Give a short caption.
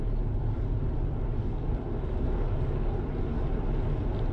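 Bicycle rolling along an asphalt road: a steady low rumble of wind on the camera microphone and tyre noise.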